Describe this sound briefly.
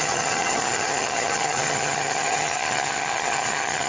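Propane forge burner roaring steadily while steel heats.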